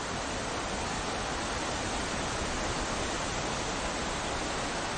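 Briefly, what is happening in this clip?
Wind blowing through woodland trees and undergrowth: a steady rushing noise that swells slightly.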